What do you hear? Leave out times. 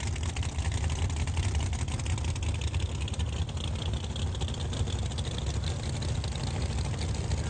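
Drag-racing Corvette's big V8 idling loud and choppy.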